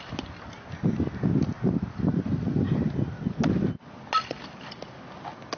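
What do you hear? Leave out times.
Sharp, isolated cracks and pops of a softball being hit by a bat and caught in a leather glove during infield fielding drills, several times with gaps between them.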